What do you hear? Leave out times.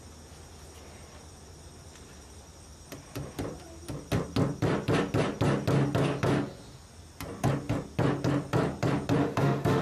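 Small hammer with a rusty iron head tapping a tack-style suspender button through the waistband of work pants laid on a wooden tabletop.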